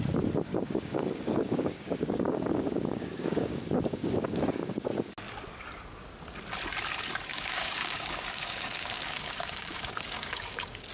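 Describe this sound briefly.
Water pouring and dribbling back into a pot as a large perforated skimmer full of rice is lifted out and drained, with splashing as the rice is tipped into the biryani pot.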